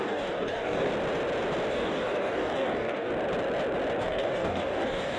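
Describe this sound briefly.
Fireworks display recorded so loud that it overloads the recording: a dense, steady wash of noise.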